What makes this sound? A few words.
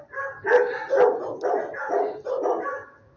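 dog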